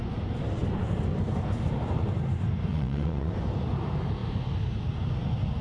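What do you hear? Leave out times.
Jet roar from a formation of Chengdu F-7 fighters flying overhead, its pitch falling slowly as they pass.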